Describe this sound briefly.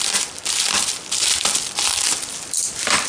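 Bubble wrap crinkling and crackling in irregular rustles as it is handled and pulled open by hand.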